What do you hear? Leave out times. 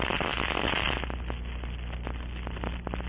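Dense crackling of tiny bubbles of liquid leak amplifier collapsing over a small leak, heard through an Ultraprobe ultrasonic detector: many fast pops over hiss. This is the sign of a leak site.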